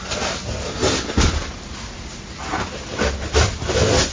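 Clothes and shoes being handled: irregular fabric rustling with a few soft knocks.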